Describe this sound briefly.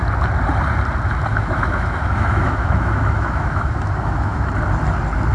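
Creek water flowing steadily, a constant rushing hiss with a low rumble underneath.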